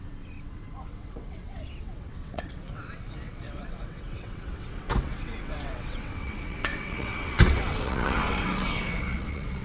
致善路二段, Dayuan Dist., Taoyuan City - Junior baseball field
Junior baseball field
Taoyuan City, Taiwan, 18 August 2017